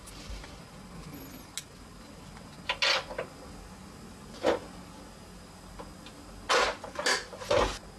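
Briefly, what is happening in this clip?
Hard plastic parts of a toy fire truck clicking, scraping and snapping together as pieces are pressed into place by hand. The clicks are scattered.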